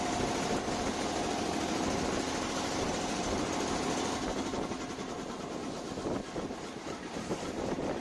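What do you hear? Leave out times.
Small wooden motorboat's engine running with a steady drone over a constant hiss.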